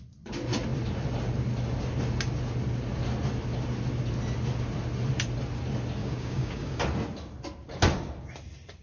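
Electric clothes dryer running: a steady hum and rumble that cuts off about six and a half seconds in. A sharp click follows a second later.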